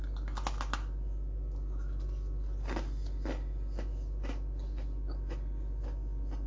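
A Double Stuf Oreo being bitten and chewed: scattered short clicks a few times over several seconds, over a steady low electrical hum.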